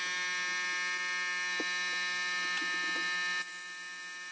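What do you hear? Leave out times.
Abrasive blast cabinet running as a rusty hand-plane part is blasted: a steady buzzing hum, louder in a few stretches.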